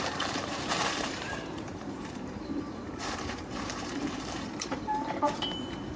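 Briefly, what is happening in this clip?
Thin plastic bag crinkling and rustling as it is handled.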